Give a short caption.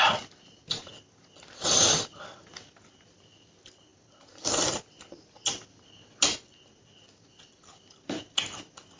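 Close-miked mouth sounds of a person eating rice and fried pork with the hands: wet smacking and chewing in irregular bursts. A faint, high, steady pulsing tone runs underneath.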